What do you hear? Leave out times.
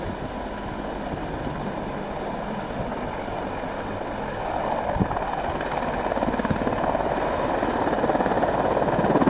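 Helicopter rotor and engines running.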